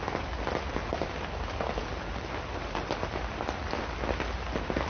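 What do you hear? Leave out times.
Steady rain falling on a nylon tarp and tent, a constant patter dotted with many sharp, irregular drop taps.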